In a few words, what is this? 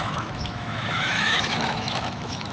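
RC car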